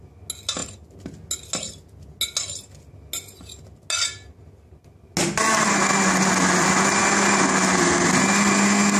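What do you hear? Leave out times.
Chopped fruit tipped from a plate into a plastic blender jug, making a run of irregular clinks and knocks.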